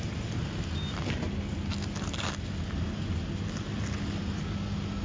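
Motorcycle engine idling steadily, with a short crinkle of plastic about one to two seconds in.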